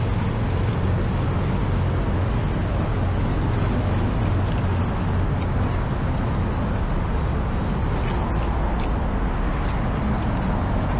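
Steady outdoor city traffic noise: a continuous low rumble of passing vehicles with no distinct events.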